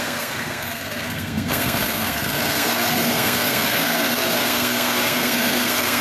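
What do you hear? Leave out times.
Corded electric drill boring holes into a plastered masonry wall for wall-plug screws.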